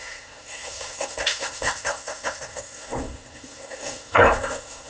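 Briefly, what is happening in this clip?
Ballpoint pen scratching on paper in quick repeated hatching strokes, with a few louder brief bumps in between.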